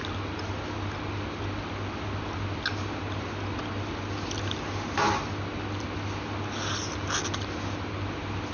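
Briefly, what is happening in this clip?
Close-miked eating of yellow noodles: soft chewing and slurping with scattered small clicks, over a steady low hum.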